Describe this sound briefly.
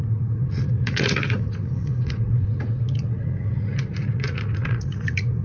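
Wet stones clicking and knocking against one another and the dish as they are handled in water.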